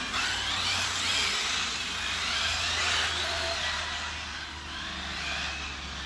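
Brushless electric RC cars driving, their motors whining and sliding up and down in pitch with the throttle over a steady hiss.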